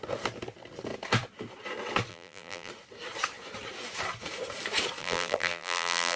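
A small cardboard box and its packaging being handled and opened: scattered clicks, taps and rustles, with a denser stretch of rustling near the end.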